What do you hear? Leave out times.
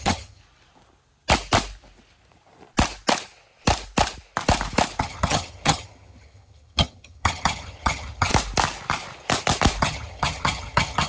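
Handgun shots fired rapidly in pairs and quick strings, each a sharp crack with a short tail.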